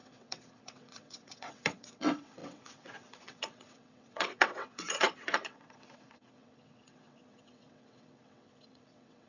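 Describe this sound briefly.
Brass lamp parts clinking and clattering as they are handled and set down on a workbench.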